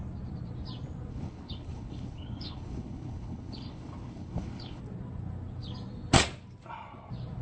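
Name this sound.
slingshot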